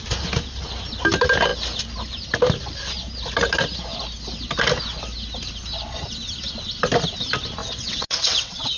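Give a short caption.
Chickens clucking, with scattered sharp knocks of bamboo pieces being handled.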